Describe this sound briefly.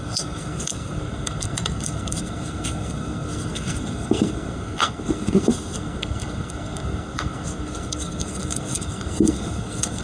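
Irregular small clicks and scrapes of an iFixit precision screwdriver with a Torx T5 bit driving tiny screws into the back of a Pebble smartwatch's plastic case, with fingers handling the watch.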